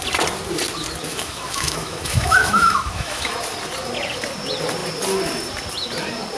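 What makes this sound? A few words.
birds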